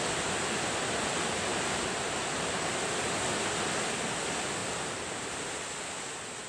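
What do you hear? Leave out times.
Ocean surf.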